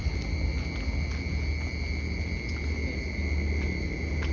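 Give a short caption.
Night insects trilling steadily at one high pitch, with a low rumble underneath.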